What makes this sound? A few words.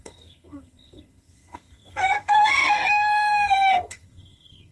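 rooster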